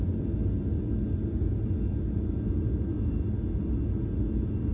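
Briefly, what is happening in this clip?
Jet airliner's engines at takeoff thrust, heard from inside the cabin over the wing: a loud, steady deep rumble with a thin whine on top, as the aircraft accelerates down the runway and lifts off.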